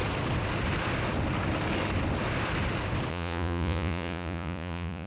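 Steady rushing of wind and water, with no distinct events, easing a little near the end.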